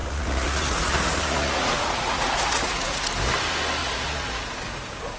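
A car engine running with a low rumble over a wash of road noise, swelling briefly about three and a half seconds in.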